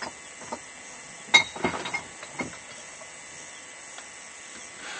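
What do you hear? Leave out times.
Steady high-pitched recording hiss.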